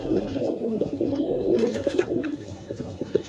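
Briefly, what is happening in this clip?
A flock of domestic high-flyer pigeons cooing continuously, many coos overlapping, with a few sharp knocks.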